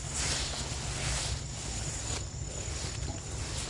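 Rustling footsteps swishing through tall grass close to the microphone, over a steady low rumble, with a faint thin high insect tone behind.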